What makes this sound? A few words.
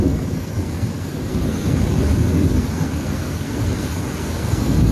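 thunderstorm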